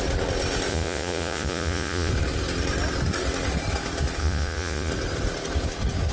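Chainsaw idling steadily.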